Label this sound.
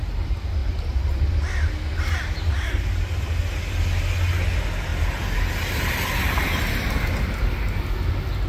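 crow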